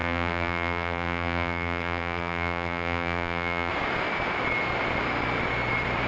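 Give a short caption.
Steady background hiss with a faint constant high whine and a low hum underneath; no distinct events.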